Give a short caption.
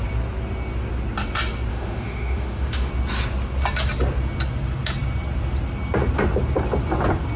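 Metal mounting hardware being handled: clinks, clicks and knocks.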